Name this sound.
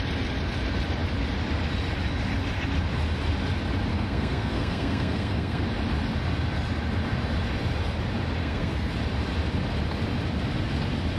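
freight train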